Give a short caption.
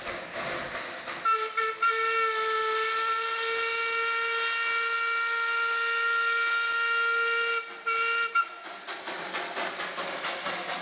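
Darjeeling Himalayan Railway Class B narrow-gauge steam locomotive hissing steam.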